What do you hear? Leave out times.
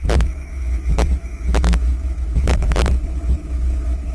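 Wind buffeting and road rumble on a camera mounted to a racing road bicycle moving at speed.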